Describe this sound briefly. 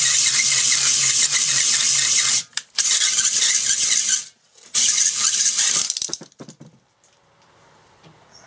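A drill spins a cylinder hone inside the bore of a Briggs & Stratton 60102 2 hp engine block, giving a steady motor hum with a scraping hiss as the hone cleans up scoring in the cylinder wall.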